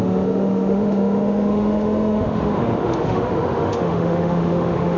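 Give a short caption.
Mk2 Ford Focus ST's turbocharged five-cylinder engine under track driving, heard from inside the cabin over tyre and road noise.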